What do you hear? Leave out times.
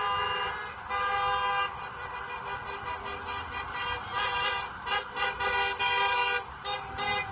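An emergency siren winds down in a long falling wail.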